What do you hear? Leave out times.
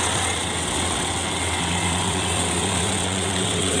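Kubota combine harvester running as it cuts and threshes rice.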